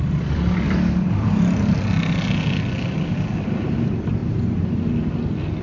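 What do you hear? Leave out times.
Motorcycle engines rumbling as cruiser motorcycles ride past one after another, the engine note swelling and fading with each bike.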